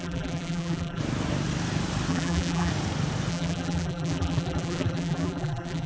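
Steady low drone of a motor vehicle's engine, slowly growing louder.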